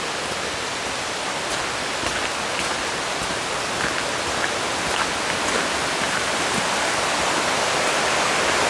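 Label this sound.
stream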